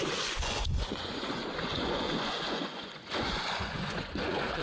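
Water splashing and sloshing at the side of a boat as a hooked musky is brought to the landing net, with a low thump about half a second in and wind on the microphone.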